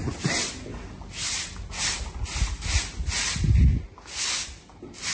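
Short hand broom sweeping over wet concrete in quick rhythmic strokes, about two swishes a second, pushing water and grit along.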